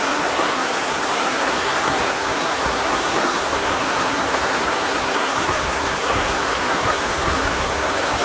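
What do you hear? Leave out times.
Gentle stream of the Muscoot River flowing, a steady rushing of water that does not change.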